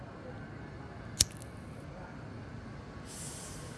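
A single sharp click about one and a half seconds in, then a short soft hiss near the end, over a steady faint background hiss.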